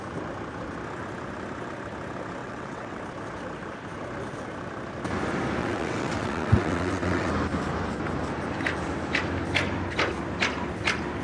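Steady rumble, then from about halfway the louder steady hum of fire engines' diesel engines running their pumps. One sharp knock comes soon after, and near the end sharp regular clicks come about twice a second.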